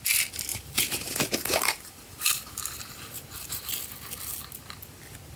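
Sharp crackling clicks of a small plastic jar being handled and opened, the loudest snap about two seconds in, followed by faint rustling as small pieces are tipped into a glass dish.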